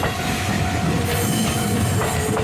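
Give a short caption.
Electric commuter train passing close by, its wheels clattering over the rail joints in a continuous run of clicks.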